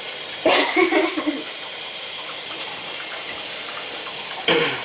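Water running steadily into a bathtub, an even hiss, with two brief louder noises, one about half a second in and a shorter one about four and a half seconds in.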